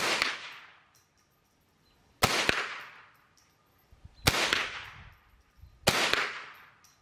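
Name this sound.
rifle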